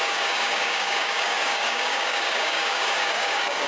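Steady hissing background noise with a faint high hum running through it; no separate knocks or voices stand out.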